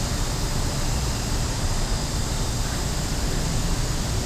City Greenway
11:40am local time on a pedestrian and bicycle greenway inside the city limits, wld, world listening day
18 July 2010, ~12:00